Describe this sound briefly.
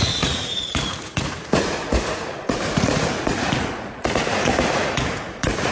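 Consumer firework cakes firing in a continuous barrage.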